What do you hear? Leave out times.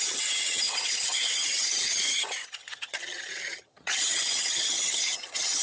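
DCA angle grinder running with its disc ground against the steel of an old rusty axe head: a loud, steady, hissing grind over the motor's whine. There are a few brief breaks.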